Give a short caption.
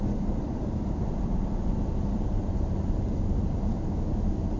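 Car driving, heard from inside the cabin: a steady low drone of engine and road noise.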